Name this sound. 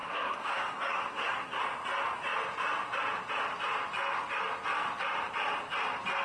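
model locomotive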